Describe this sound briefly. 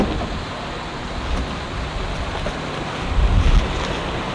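Wind buffeting the camera microphone.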